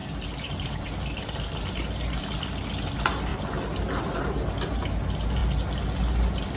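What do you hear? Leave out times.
Sliced onions sizzling steadily in hot ghee in a karahi.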